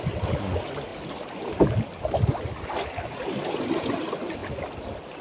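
Choppy sea water slapping and sloshing irregularly against the side of a small wooden fishing boat, with wind on the microphone.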